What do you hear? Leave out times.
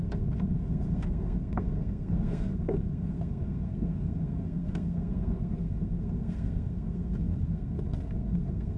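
A 583-series electric sleeper train running at speed, heard from inside the car near a motor bogie: a steady low rumble of wheels and traction motors.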